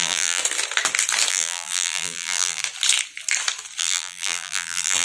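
Clear plastic packaging bag crinkling and crackling as it is pulled off a scooter CVT pulley ramp plate, with irregular sharp crackles and one louder crackle near the end.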